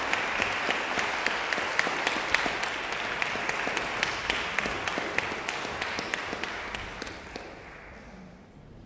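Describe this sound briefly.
Audience applause: a short hush.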